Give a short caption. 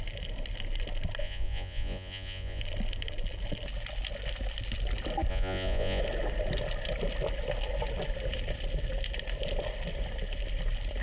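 Underwater sound through a camera's waterproof housing while swimming over a coral reef.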